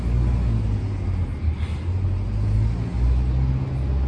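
A low, uneven rumble that swells and dips.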